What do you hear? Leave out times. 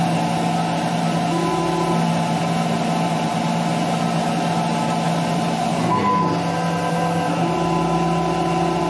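CNC router spindle running steadily while a small flat-ended cutter mills through clear acrylic, with compressed air hissing from a nozzle aimed at the cut.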